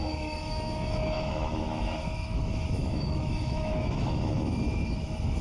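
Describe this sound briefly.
Gaui X5 electric RC helicopter in flight at a distance: a steady motor and rotor whine that drifts a little in pitch as it manoeuvres, over a low, gusty rumble of wind on the microphone.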